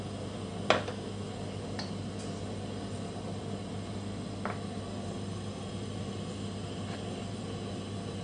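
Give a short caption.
A wooden spoon stirs in a small stainless steel saucepan, with scattered knocks of the spoon against the pot.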